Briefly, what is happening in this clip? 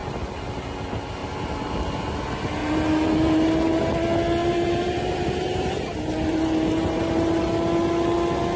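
Suzuki Bandit inline-four motorcycle engine heard from the rider's seat.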